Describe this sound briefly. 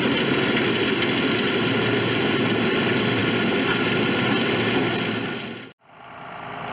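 Claas combine harvester running in a standing corn crop.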